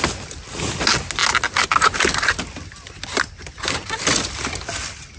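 Dry bamboo stems and twigs crackling, clicking and snapping as a hand pushes through a wild bamboo clump, in an irregular run of sharp clicks with a couple of louder cracks about a second and two seconds in.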